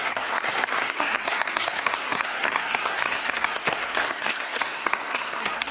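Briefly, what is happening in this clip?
Audience applauding, many hands clapping at once in a steady dense patter.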